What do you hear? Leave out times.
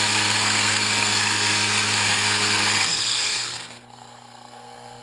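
A 3D-printed supercharger and its planetary gearbox, belt-driven at high speed with worn bearings, running with a loud, steady whine and hum.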